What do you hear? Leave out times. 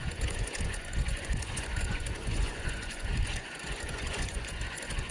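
Fishing reel being cranked, its gears running in a steady fine clicking as line is wound in on a bottom rod to check for a fish. An uneven low rumble runs underneath.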